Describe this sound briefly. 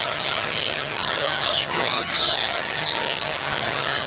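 A basketball being dribbled on a hardwood court, bounce after bounce, with short squeaks of sneakers on the floor.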